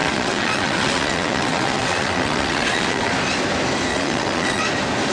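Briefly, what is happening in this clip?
Freight cars rolling past close by: a grain train's covered hoppers, with steady wheel-on-rail rumble and clicking over rail joints, and some high wheel squeal on the curve.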